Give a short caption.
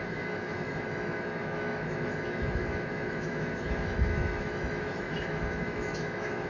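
Steady hum of reef aquarium pumps and circulating water.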